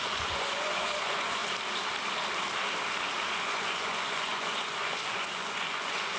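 Audience applauding, a dense steady clapping that holds at an even level throughout.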